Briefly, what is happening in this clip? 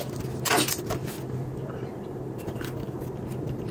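Pen and paper handling at a desk.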